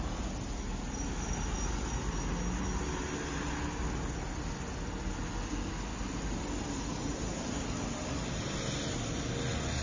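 Steady street background noise: a low rumble with a hiss over it.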